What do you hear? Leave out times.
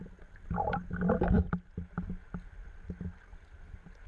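Water heard underwater through a waterproof camera housing: muffled sloshing and rumbling, with frequent irregular knocks and taps as the swimmer moves the camera.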